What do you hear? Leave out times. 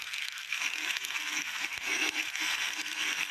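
Stick-welding arc crackling steadily as an E6013 electrode burns, running a bead on a flange-to-pipe joint in carbon steel. The arc holds unbroken, a continuous fine crackle.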